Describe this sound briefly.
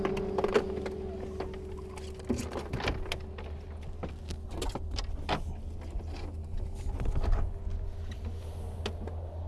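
A boat motor hums steadily at low speed.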